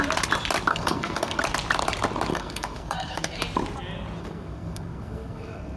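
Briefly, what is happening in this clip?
Tennis rally: irregular sharp pops of racket strikes and ball bounces, with players' footsteps on the court.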